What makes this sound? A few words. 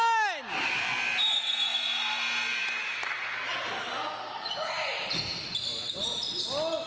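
buzzer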